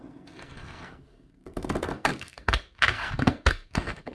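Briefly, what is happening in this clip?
Sandpaper rubbing on a steel axe head clamped in a vise.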